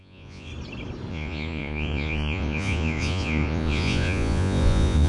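Outdoor ambience fading in from silence: a bird sings a run of quick repeated swooping notes, about three a second, over a low rumble that grows louder.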